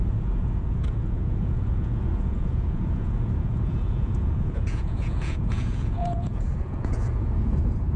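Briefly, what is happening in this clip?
Cabin noise of a Honda City e:HEV cruising at highway speed: a steady, loud low rumble from the tyres and road.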